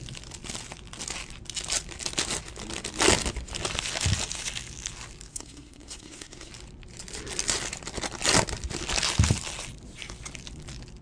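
Foil wrappers of Panini Playoff football card packs crinkling and tearing as they are ripped open by hand, in irregular bursts.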